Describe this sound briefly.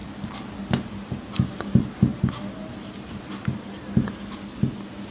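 Marker pen writing and drawing on a whiteboard: a quiet run of irregular soft taps and scrapes of the tip against the board.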